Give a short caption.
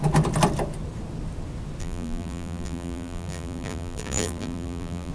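Scattered metallic clinks, rattles and knocks from the engine hoist's chains and the Subaru EJ22 engine as it is worked by hand into the bus's engine bay, with a low steady background hum.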